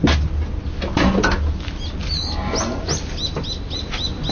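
Two sharp metal clunks, the second the louder, as the Land Cruiser 80's rear swing-out carrier is unlatched and swung open. Then a small bird chirps the same short note over and over, about three times a second.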